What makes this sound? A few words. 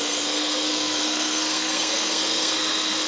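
stand mixer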